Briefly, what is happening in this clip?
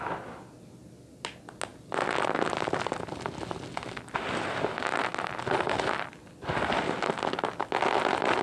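Fingers rummaging through dry vacuum-cleaner debris (grit, small bits and a clump of dust and lint) in a clear plastic tray.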